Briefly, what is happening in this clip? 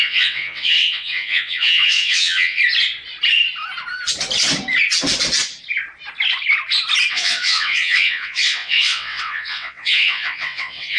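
Budgerigars chattering and warbling almost without pause, a rapid mix of chirps and squawks, the pair chatter played to bring budgies into breeding condition.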